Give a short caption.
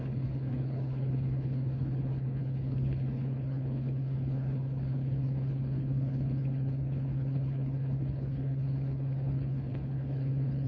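Steady low drone of a car driving along, heard from inside the cabin: engine and road noise at a steady cruise.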